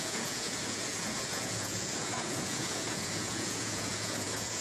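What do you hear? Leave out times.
TPMI 2400 SS automatic case packer running at speed, cartons riding its conveyors.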